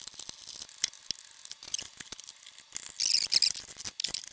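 Small clicks and scrapes of a screwdriver working the screws in a two-slice toaster's plastic base. About three seconds in comes a louder scraping rattle as the stainless-steel toaster is turned over and handled.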